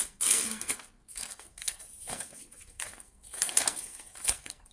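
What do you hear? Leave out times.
A sheet of paper torn and crumpled close to the microphone.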